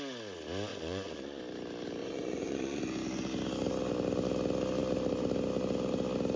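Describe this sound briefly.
Homelite 240 two-stroke chainsaw running at high throttle while cutting through a log, its engine note wavering up and down under load.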